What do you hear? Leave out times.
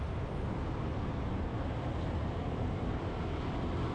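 Steady motorcycle engine, wind and road noise while riding through traffic.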